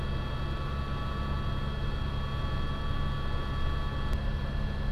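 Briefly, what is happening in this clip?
Helicopter in flight, heard from inside the cabin.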